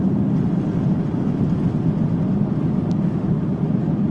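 Steady low drone of a VW Transporter T5 van driving along a road, its engine and tyre noise heard from inside the cab.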